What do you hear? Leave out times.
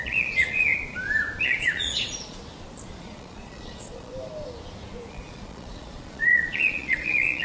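A songbird singing two short warbling phrases of quick chirps.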